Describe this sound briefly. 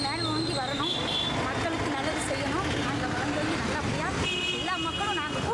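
A woman talking into a bunch of reporters' microphones, with street traffic running behind her voice.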